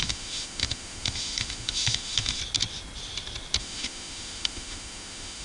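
Typing on a computer keyboard: a run of irregular key clicks, the loudest about two and a half seconds in.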